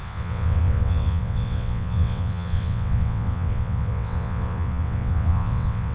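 Small birds giving a scattered series of short, high, whistled chirps over a steady low rumble.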